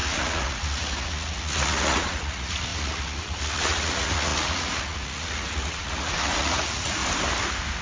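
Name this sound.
waves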